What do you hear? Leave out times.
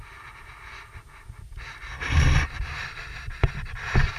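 River water sloshing and splashing against a camera held at the surface.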